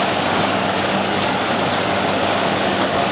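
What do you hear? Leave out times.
Nabha NS-929 4x4 combine harvester running steadily while harvesting: the engine's low hum under a dense, even mechanical noise from the working machine.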